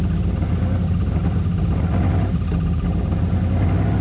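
305 cubic-inch Chevrolet V8 of a Chevrolet K1500 pickup idling in reverse gear, heard from inside the cab: a steady low rumble.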